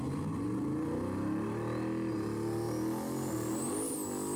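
Drag-racing pickup truck's engine running loudly at the starting line, its revs rising and falling as it is blipped. In the second half a thin high whistle climbs in pitch over the engine.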